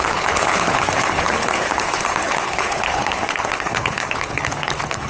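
Audience applauding with many people clapping, the claps thinning out toward the end.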